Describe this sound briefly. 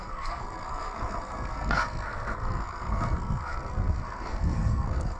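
Dirt bike on a dirt singletrack: knocks and clatter from the bike jolting over the trail for the first stretch.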